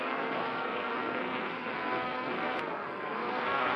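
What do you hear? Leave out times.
Multirotor drone's electric motors and propellers buzzing steadily, heard from the camera mounted on the drone itself. Its several pitches drift together.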